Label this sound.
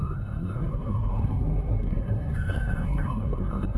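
siren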